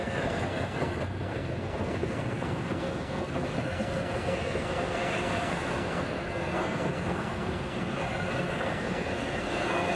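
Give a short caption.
Canadian Pacific double-stack intermodal freight cars rolling past close by: the steady rumble of steel wheels on rail, with the clickety-clack of wheels over rail joints.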